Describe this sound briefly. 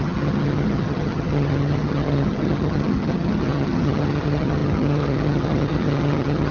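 Aprilia RS 457 parallel-twin engine running at high revs in sixth gear on a top-speed run, under heavy wind rush.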